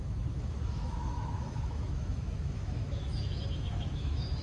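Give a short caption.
Outdoor ambience.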